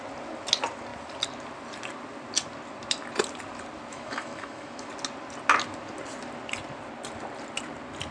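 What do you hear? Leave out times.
Close-miked eating sounds.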